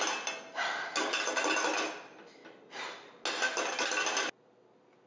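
Metal spoon stirring and clanking against a stainless steel saucepan: a rapid run of clinks and scrapes that pauses about two seconds in, resumes, then cuts off suddenly near the end.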